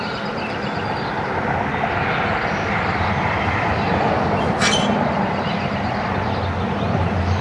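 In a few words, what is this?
vehicle engine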